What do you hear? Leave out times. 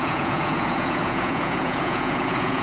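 Scania hook-lift truck's diesel engine running as it manoeuvres, with its reversing alarm giving a steady string of high-pitched beeps.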